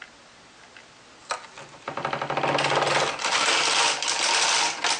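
The carriage of a Brother 260 bulky knitting machine pushed across the needle bed to knit a row: a fast clicking rattle of the needles running through the carriage, starting about one and a half seconds in. It breaks off briefly near the end and then carries on.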